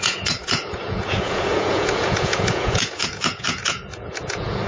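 A small hammer tapping a thin steel rod (nail or screwdriver) into a birch trunk to punch a tap hole for birch sap. The sharp taps come in two quick series, about four a second: four taps at the start, then five more about three seconds in.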